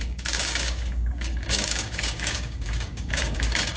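Handling noise from a handheld phone's microphone: rapid, irregular clicking and rustling over a steady low hum.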